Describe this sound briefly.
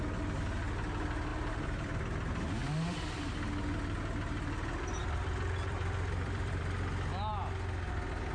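A two-stroke chainsaw runs with its pitch rising and falling.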